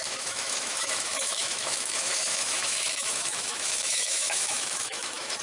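Food frying in hot oil in a pan on a wood stove: a steady sizzle flecked with small crackles, swelling louder about four seconds in.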